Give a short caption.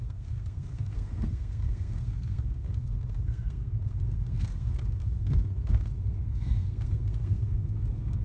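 A car driving along.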